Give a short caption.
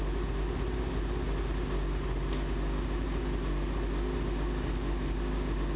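2019 Ski-Doo Summit snowmobile's two-stroke engine idling steadily, with no revving.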